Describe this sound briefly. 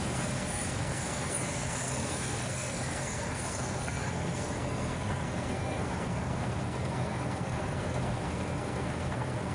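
Engine running steadily with a low hum.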